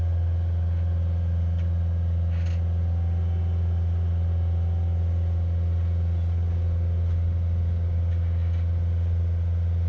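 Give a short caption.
Tracked skid loader's diesel engine running steadily under load as it sets a round hay bale onto a flatbed trailer.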